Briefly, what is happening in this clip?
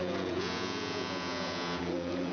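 Touring autocross race cars' engines running hard on a dirt track, several engine notes rising and falling as the cars rev, shift and pass.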